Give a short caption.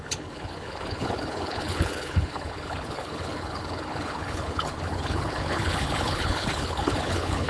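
Boat engine idling with a steady low hum under a hiss of water that slowly grows louder.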